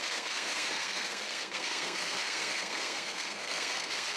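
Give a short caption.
Heavy rain hitting a car's windshield and roof, heard from inside the moving car as a dense, steady patter of drops over the hiss of tyres on the wet road.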